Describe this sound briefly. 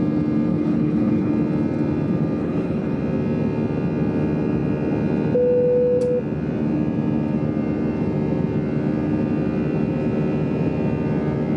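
Airbus A319's CFM56-5A jet engines heard from inside the cabin at takeoff power: a loud, steady engine noise with humming fan tones as the aircraft rolls down the runway and lifts off into the climb.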